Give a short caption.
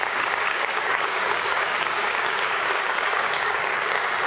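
Audience in an auditorium applauding steadily, a dense patter of many hands clapping.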